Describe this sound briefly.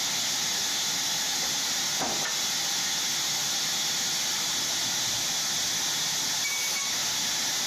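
Sawmill machinery running with a loud, steady hiss that does not pause or change.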